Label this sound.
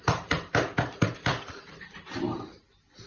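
patting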